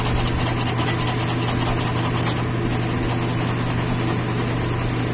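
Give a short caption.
Graphite pencil scratching across drawing paper in rapid shading strokes, stopping briefly now and then.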